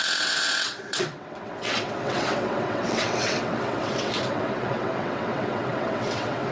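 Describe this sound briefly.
Electric arc welder striking short tack welds on sheet steel and square tube.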